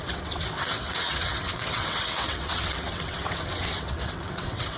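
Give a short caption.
Small clear plastic bags of diamond-painting drills crinkling and rustling as they are handled, in many short irregular crackles.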